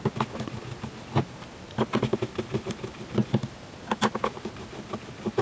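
Screwdriver turning out the screws from the back of a Fluke 70-series multimeter's plastic case: a run of small, irregular clicks and ticks, with a few louder clicks along the way.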